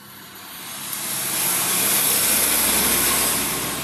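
A passing vehicle: a rushing engine noise with a low hum that swells over about two seconds and then eases off a little.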